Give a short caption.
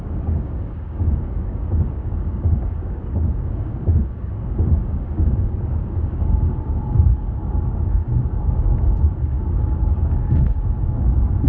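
Steady road noise inside a car cruising at highway speed: a continuous low rumble of tyres and engine.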